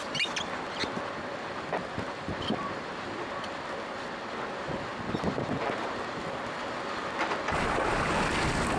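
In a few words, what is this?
pool water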